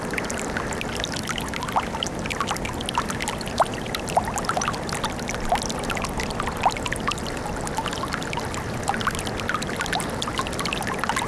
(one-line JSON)
{"title": "Rice University, Main St, Houston, TX, USA - that laughter/broken water main", "date": "2013-10-09 23:58:00", "description": "Water burbling up from a broken water main and flowing out of a crack in pavement. Background sound of a automatic sprinkler aimed into a garden enclosed by heavy cloth sunscreens.\nSony PCM D50", "latitude": "29.72", "longitude": "-95.40", "altitude": "20", "timezone": "America/Chicago"}